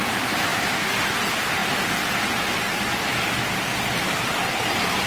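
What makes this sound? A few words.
model train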